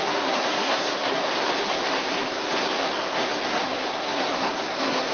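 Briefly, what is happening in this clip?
A river swollen after rain, rushing over rocks in white-water rapids.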